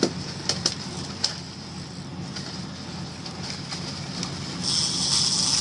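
A dolphinfish (mahi-mahi) splashing and thrashing at the surface beside the boat, over the steady low hum of the idling boat engine. A few sharp clicks come in the first second or so, and about five seconds in a louder burst of splashing spray lasts about a second.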